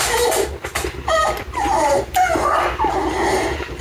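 A dog whining softly, a string of short whimpers that rise and fall in pitch.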